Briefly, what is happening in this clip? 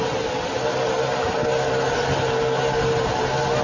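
Motorcycle engine running at a steady pitch as the bike wades through deep floodwater, with the rush of water pushed ahead of it.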